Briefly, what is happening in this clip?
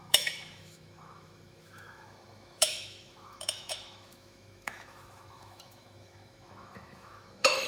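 Metal spoon clinking and knocking against a plastic tub of radish kimchi: about ten sharp, irregular clinks.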